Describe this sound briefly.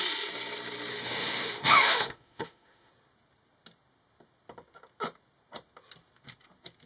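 Corded DeWalt electric drill driving screws into plywood.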